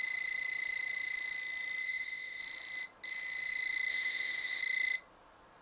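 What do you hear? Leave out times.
UNI-T UT12A non-contact voltage detector sounding its alarm, a steady high-pitched tone, as it is held near the live wires feeding a contactor.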